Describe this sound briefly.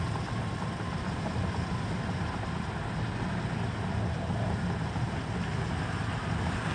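Steady road and tyre noise heard inside a car cabin at freeway speed, a continuous low rumble under a hiss.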